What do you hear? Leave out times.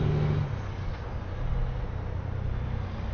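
Diesel engines of semi tractor-trailers running as several trucks in turn pull out and accelerate past, with the engine sound swelling and fading as each goes by.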